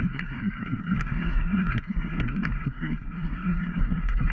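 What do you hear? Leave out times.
Mountain bike riding fast over a dirt forest trail, heard through a camera mounted on the bike: a loud, steady rumble and rattle from the tyres and frame, with scattered small clicks and knocks.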